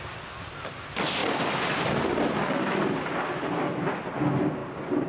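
Thunder from a nearby lightning strike: over a steady hiss, a sudden loud crack about half a second in, then a long rolling rumble with crackles that eases slightly near the end.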